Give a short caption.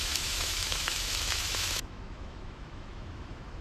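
Masala-coated Indian mackerel (ayala) frying on a flat iron pan, a steady hiss of sizzling oil.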